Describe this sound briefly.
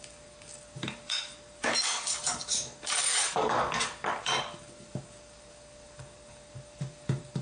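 A metal spoon scraping and clinking as meat filling is spooned onto a dough round.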